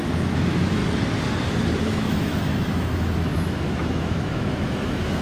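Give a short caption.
Boeing 737-800 jet airliner passing overhead, its CFM56 turbofan engines giving a steady rumble.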